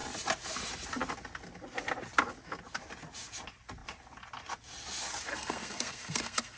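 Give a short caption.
Irregular light clicks and rustling as hands feed a cable through the opened dashboard and under the trim, with brief handling knocks on plastic.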